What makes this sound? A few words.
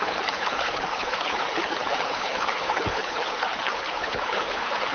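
running water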